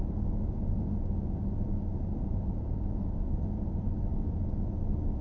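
Car cabin noise while driving: a steady, low rumble of engine and tyres on the road heard from inside the car.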